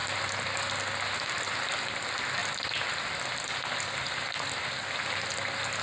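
Stuffed wheat-flour rolls shallow-frying in a little hot oil in a non-stick pan: a steady sizzle with scattered pops and crackles, a small cluster of them about two and a half seconds in.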